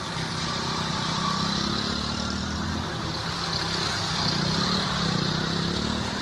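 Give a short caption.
Vehicle engine running as it drives through a flooded road, with water hissing and splashing around the wheels.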